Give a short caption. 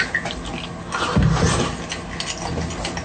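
Small metal spoon scraping and clicking against the inside of a braised beef marrow bone as the marrow is dug out, in scattered sharp ticks.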